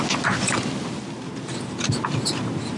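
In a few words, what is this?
whiteboard marker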